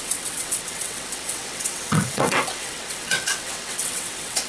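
Knocks and clinks of bowls and a jar being handled on a wooden board. A cluster of sharp knocks comes about two seconds in, then lighter clicks, one with a brief ring, a second or so later.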